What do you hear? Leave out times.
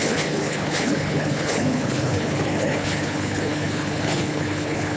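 Steady low machine hum, with a few faint clicks and knocks over it.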